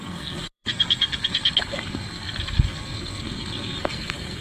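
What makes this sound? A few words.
frog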